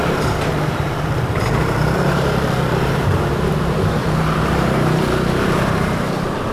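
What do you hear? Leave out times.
An engine running steadily under a haze of street noise, with a few sharp clinks.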